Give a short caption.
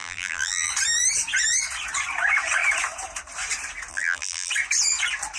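Cockatiels calling in a dense, unbroken chatter of overlapping chirps, whistles and squawks: breeding-season mating calls.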